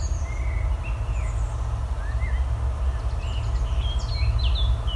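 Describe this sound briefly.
Low rumble of a distant train approaching, growing steadily louder.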